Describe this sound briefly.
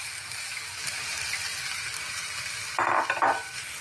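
Water sizzling as it meets hot oil and fried spice paste in a wok.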